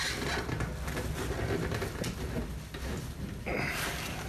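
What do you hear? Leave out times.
Scattered clicks, knocks and rubbing as a dirt bike tyre's bead is worked onto the rim.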